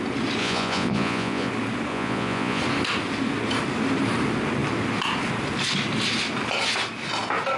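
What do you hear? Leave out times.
Irregular clinking and knocking of hard objects being handled.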